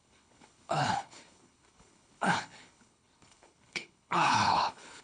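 A man's strained grunts of effort, one with each rep as he raises a pair of dumbbells, about one every one and a half seconds and each falling in pitch. The third, about four and a half seconds in, is the longest and loudest, with a short click just before it.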